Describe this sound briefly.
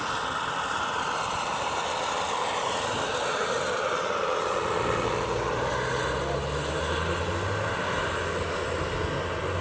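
Radio-controlled scale model helicopter flying: a steady engine-and-rotor whine whose pitch shifts up and down as it manoeuvres.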